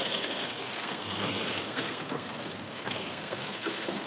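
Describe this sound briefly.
Computer-processed field recording of thawing pond ice sheets cracking and breaking, heard as a dense, continuous crackle of many small clicks.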